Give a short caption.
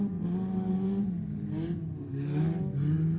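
Several beaten-up wreck-race cars being driven hard on a muddy dirt track. Their engines rev up and down again and again, overlapping one another.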